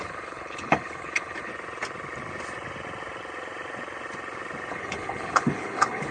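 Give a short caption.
A small boat's engine running steadily.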